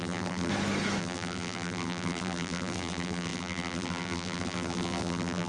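Steady machinery hum with a low electric buzz, the kind of drone the pumps and filtration of large aquarium tanks give off, over an even hiss of running water and air.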